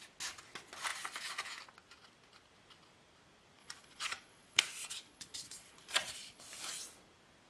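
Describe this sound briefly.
Square sheet of white paper being folded by hand.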